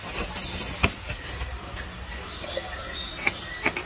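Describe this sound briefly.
A young macaque handling a large rubber balloon: a few sharp taps and knocks on the balloon as it grips and hugs it, over a low steady rumble.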